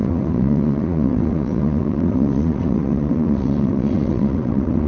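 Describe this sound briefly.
Inside a 2015 Inekon 121 Trio streetcar.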